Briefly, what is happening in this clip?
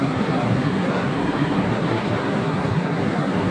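Whitewater rapids of the Kunhar River rushing around boulders: a loud, steady rush of water.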